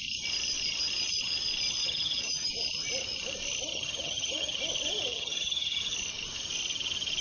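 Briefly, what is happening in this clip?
Insects chirping in repeated bursts over steady high trills.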